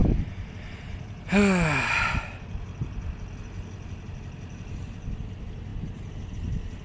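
A person's short sigh, falling in pitch, about one and a half seconds in, over a low steady rumble.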